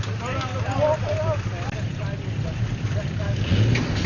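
A steady low engine drone under indistinct voices; near the end the sound swells as the Land Rover Defender 110's 200Tdi four-cylinder turbo-diesel, stalled after wading and suspected of having swallowed water, is cranked and starts up.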